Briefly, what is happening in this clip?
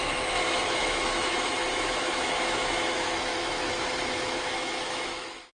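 A eufy robot vacuum running.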